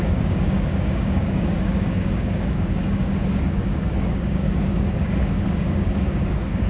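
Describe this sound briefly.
Steady low rumble of road, tyre and engine noise inside a 1973 Ford Mustang convertible cruising at freeway speed.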